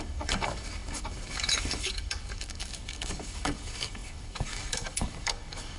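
Scattered metallic clicks and light knocks from a hand tool working on the timing-belt tensioner pulley of a 1.6 HDi (DV6) diesel engine as the tensioner is being loosened.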